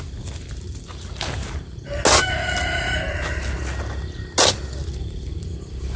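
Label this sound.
hand tool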